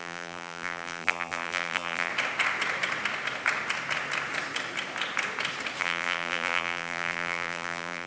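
Crowd applauding, starting suddenly about a second in and dying away near the end.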